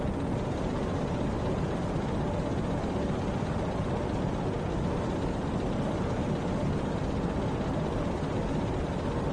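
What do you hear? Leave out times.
Diesel engines of a submarine engine room running steadily: a loud, unbroken low drone with no changes.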